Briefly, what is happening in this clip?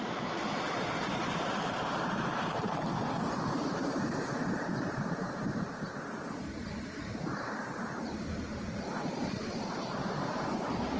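Road traffic noise mixed with a diesel freight locomotive approaching in the distance.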